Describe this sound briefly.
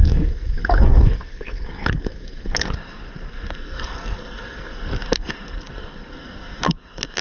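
Water sloshing and gurgling around a submerged camera during swimming strokes.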